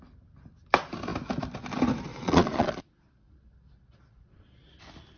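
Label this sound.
packaging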